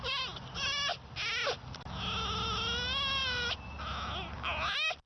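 Domestic cat meowing repeatedly: several short meows, then one long, wavering meow about one and a half seconds in, and a short rising meow near the end.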